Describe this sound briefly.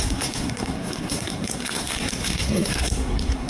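Foil wrapper of a Panini Prizm basketball card pack crinkling as it is peeled open by hand and the cards slid out.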